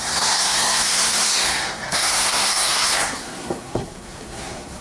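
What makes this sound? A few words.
steam iron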